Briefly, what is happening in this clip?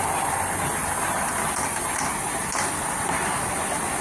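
Bandai Spacewarp rolling-ball coaster running.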